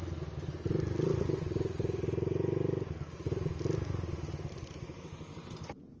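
Vehicle engine running with a fast pulsing beat, loud for about three and a half seconds and then fading away; the sound drops off abruptly near the end.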